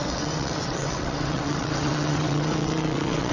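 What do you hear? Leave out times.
Road traffic rumbling in the background, swelling and fading as vehicles pass, with a thin high chirping tone that comes and goes.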